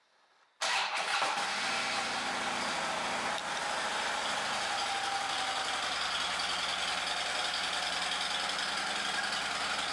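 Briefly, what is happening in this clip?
2009 Harley-Davidson Ultra Classic's V-twin engine, fitted with a Screaming Eagle air cleaner.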